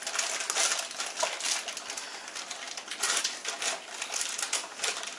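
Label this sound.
raisin bag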